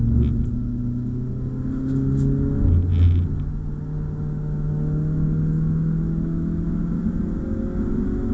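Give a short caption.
BMW E36 318is four-cylinder engine heard from inside the cabin, revs climbing and falling repeatedly through gear changes as the car is driven on track.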